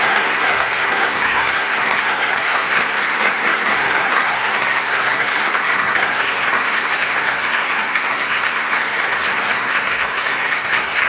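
Sustained applause from a large audience, many hands clapping at once in a dense, steady patter that thins out at the very end.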